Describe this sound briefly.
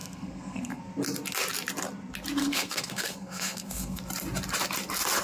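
A cardboard and brown-paper parcel being cut and torn open by hand: irregular ripping and crinkling of the wrapping, with scattered sharp snaps.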